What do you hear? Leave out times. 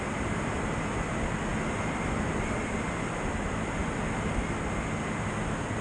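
Light aircraft in flight, heard from a wing-mounted camera.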